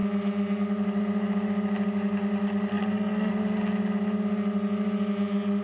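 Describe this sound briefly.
A radio-controlled quadcopter's electric motors and propellers running in flight, a steady buzzing hum with a rapid, even pulsing, heard up close from the camera mounted on the frame.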